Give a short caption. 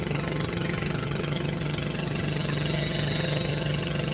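Engine of a bangka, a Filipino outrigger motorboat, running steadily while the boat is underway, with a fast, even beat.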